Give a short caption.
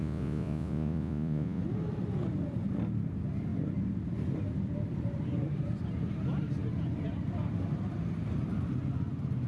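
A column of motorcycles rolling slowly past at low revs, their many engines blending into one continuous rumble. Now and then a single bike's engine rises and falls in pitch as it is throttled up.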